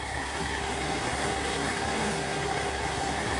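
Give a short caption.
A vehicle engine running steadily while driving along a road, with road and wind noise.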